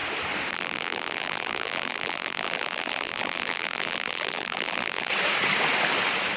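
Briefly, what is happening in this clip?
Floodwater rushing in a steady hiss, with a few low buffets of wind on the microphone.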